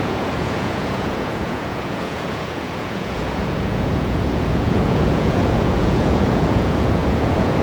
Palaha Cave, Makefu, Niue - Palaha Cave Atmos
14 June 2012